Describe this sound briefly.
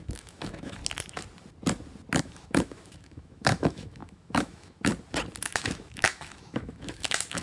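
Glossy white slime being stretched, folded and squeezed by hand, making a rapid, irregular run of sticky clicks and pops with a few brief pauses.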